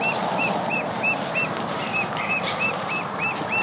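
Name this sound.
duckling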